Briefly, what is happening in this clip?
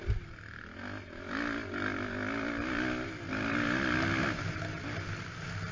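Honda TRX450R quad's single-cylinder four-stroke engine revving up and backing off again and again as the throttle is opened and chopped.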